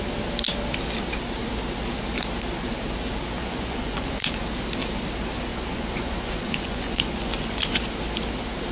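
A handful of sharp, isolated plastic clicks from a Yolopark model kit's parts being worked and snapped together during assembly, the loudest about half a second in and a quick double click near the middle, over faint room tone.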